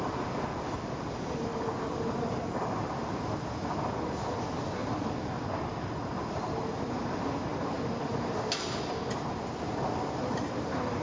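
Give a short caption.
Steady, loud mechanical rumble with a faint high tone.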